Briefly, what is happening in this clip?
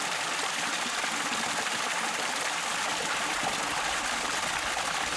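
A strong jet of water gushing from an outlet in a stone wall and splashing onto the rocks below: a steady, loud rush of water.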